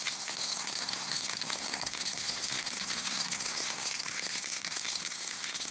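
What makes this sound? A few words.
water jet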